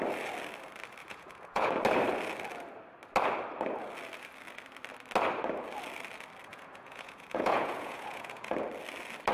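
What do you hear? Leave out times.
Jack of Clubs consumer fireworks cake firing shot after shot.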